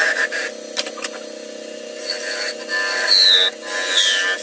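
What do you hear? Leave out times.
Wood lathe running with a steady motor hum while a hand-held turning tool scrapes and cuts a small spinning wooden workpiece.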